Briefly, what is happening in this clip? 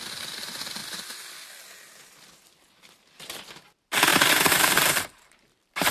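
Saker mini 20 V cordless electric chainsaw running in a series of short bursts as it cuts through branches.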